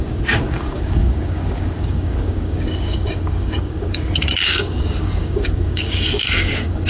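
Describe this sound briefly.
Light metal clinks and clicks as a steel knife blank and small metal parts are handled and set down on an anvil, with a few short scraping strokes in between.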